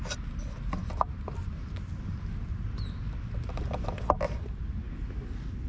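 Footsteps crunching on dry fallen leaves and pavement, a scatter of light clicks and crackles with two sharper ones, over a steady low wind rumble on the microphone. Near the end a brief high squeak as the metal tap of the park fountain is turned.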